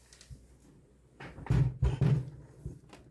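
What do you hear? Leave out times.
A large manual die-cutting machine being handled and set down on a table: a knock, a brief rustle.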